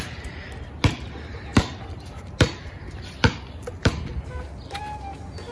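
Basketball dribbled on a concrete driveway: six sharp bounces a little under a second apart, then a weaker one near the end.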